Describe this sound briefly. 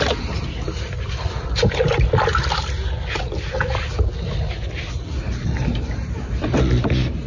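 Water sloshing and splashing in a plastic tub as a dog's wet, soapy coat is scrubbed with a rubber grooming brush, in irregular bursts of rubbing and splashing.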